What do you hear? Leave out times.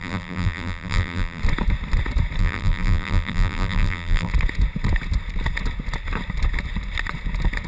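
GoPro camera strapped to a moving golden retriever: a dense, jostling rumble of rapid bumps and knocks as the camera is shaken with the dog's movement.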